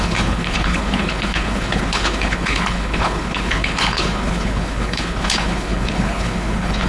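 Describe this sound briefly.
Computer keyboard being typed on.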